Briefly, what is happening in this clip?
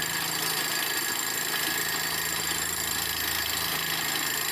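Borewell drilling rig running steadily: a constant engine drone under an even, high hiss.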